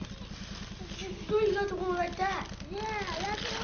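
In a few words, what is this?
wrapping paper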